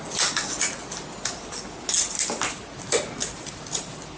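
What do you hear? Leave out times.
A run of short, crackly rips and rustles: masking tape being pulled off the roll, torn by hand and pressed down onto paper and cardboard.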